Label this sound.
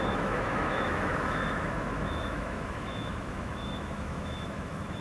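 vehicle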